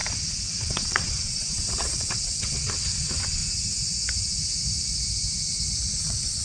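Steady high-pitched chorus of insects with a low rumble underneath and a few faint scattered clicks.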